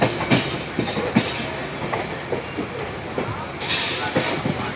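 Passenger train wheels clattering irregularly over rail joints and yard points, heard from an open coach door as the train rolls along, over a steady running rumble. A rush of higher noise comes about four seconds in.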